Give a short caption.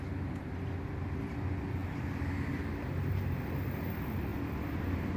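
City street traffic: a steady hum of cars on the road.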